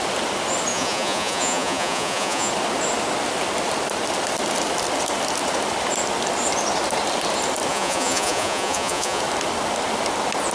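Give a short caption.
Woodland outdoor ambience: a steady faint hiss with scattered small clicks and tiny high blips.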